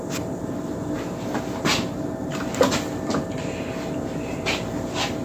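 Scattered light knocks and rustles of someone moving about and handling things, over a faint steady electrical hum.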